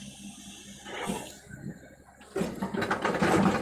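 Excavator bucket dumping a load of soil into a Tata tipper truck's steel bed. A short rush of falling earth comes about a second in, then a louder, longer rush of soil pouring from a little past halfway until near the end. Both sit over the machines' steady engine hum.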